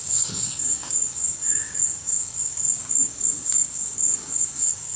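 An insect trilling steadily at a high pitch, cricket-like, with a slight regular pulsing.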